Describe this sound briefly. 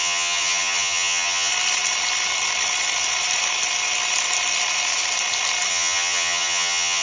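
Ryobi cordless impact driver running unloaded with a steady whine of its motor and gearing, under a constant hiss of spraying water. It keeps running while its battery's bare circuit board is being drenched.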